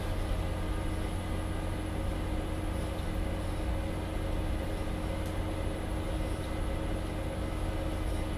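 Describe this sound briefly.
Scania CN94UB Omnicity bus's rear-mounted diesel engine working hard under way, heard from the back of the saloon as a steady low drone with road noise and a faint whine on top.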